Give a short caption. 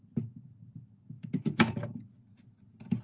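Santoku knife chopping through peeled Korean radish onto a plastic cutting board.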